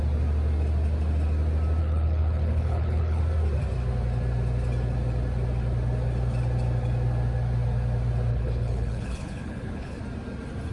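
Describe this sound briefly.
City transit bus engine and drivetrain heard from on board, a loud low drone under way.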